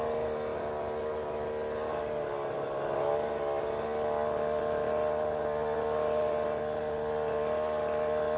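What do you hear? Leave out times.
Chainsaw engine running steadily at constant speed.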